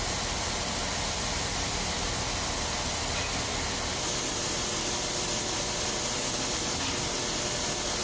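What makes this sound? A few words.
steam locomotive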